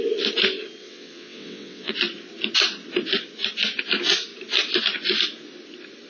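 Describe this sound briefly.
Calculator keys being pressed: a quick run of short clicks.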